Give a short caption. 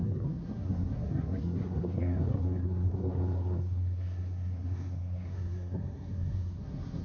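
Speedboat underway at cruising speed: its engines give a steady low drone, with wind buffeting the microphone and water rushing past the hull.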